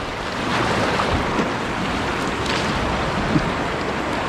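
River whitewater rushing steadily at high flow.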